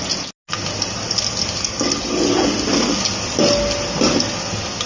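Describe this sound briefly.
A metal spoon stirring and scraping through wet chilli masala paste in a steel bowl.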